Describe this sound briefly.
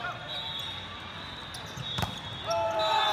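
Indoor volleyball play: sharp slaps of hands and arms on the ball and the ball striking the court, with players' shouted calls, echoing in a large hall over a steady crowd murmur.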